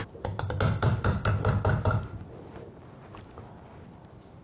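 A stand mixer whipping butter cuts off just after the start, then about ten light, quick metal taps with a short ring over the next two seconds as its wire whisk is knocked against the steel bowl to shake off the whipped butter and bryndza cream. After that, quiet room tone.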